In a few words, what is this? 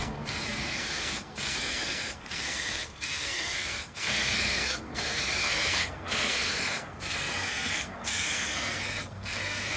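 spray can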